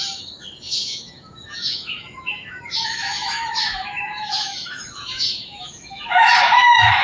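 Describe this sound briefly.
Roosters crowing.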